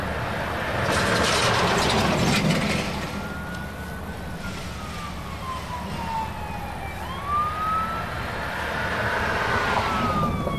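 Emergency vehicle siren in a slow wail, starting about two and a half seconds in: long falling sweeps with a quick rise between them, from an approaching fire-department rescue squad. A swell of road-traffic noise comes just before it.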